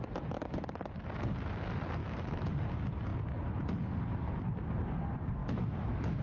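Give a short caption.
Fireworks display: a continuous low rumble of bursts with many sharp crackles and pops scattered throughout.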